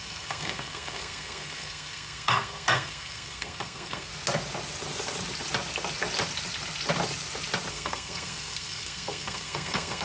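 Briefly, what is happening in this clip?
Carrots, onion and cauliflower sizzling in oil in a frying pan while being stirred with a wooden spatula, with scattered sharp knocks against the pan.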